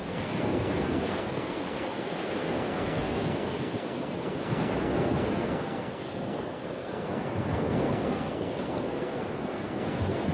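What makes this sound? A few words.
surf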